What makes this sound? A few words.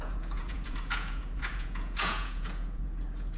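power tool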